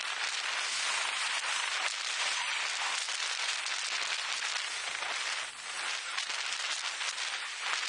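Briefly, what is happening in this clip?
Intermodal freight train of trailer and double-stack container cars passing close by: a steady crackling clatter and hiss of steel wheels on the rails.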